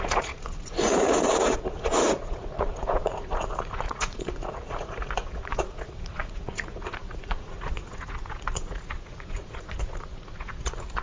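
Spaghetti and Chinese glass noodles in basil pesto slurped loudly about a second in, then close-miked chewing with many small wet mouth clicks.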